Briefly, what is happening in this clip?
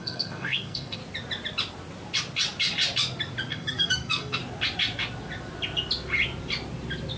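Caged songbird calling steadily in quick runs of sharp, sparrow-like chirps and short rattling trills.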